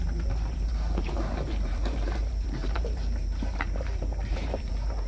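Insects droning at a high, steady pitch over a steady low hum, with a single sharp click about three and a half seconds in.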